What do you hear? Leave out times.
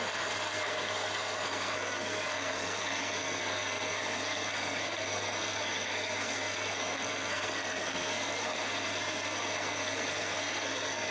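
Milling machine running steadily with a long, slender cutter boring into a solid aluminium block, a constant motor hum and whine with the cutting noise.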